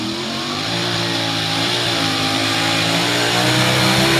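Two-wheel-drive pulling truck's engine running at high revs under load as it drags the weight sled. Its pitch wavers up and down, and it grows steadily louder as the truck comes closer.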